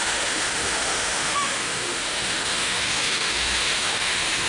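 River water rushing over rocks in white-water rapids: a loud, steady rush of water, with faint voices in the background.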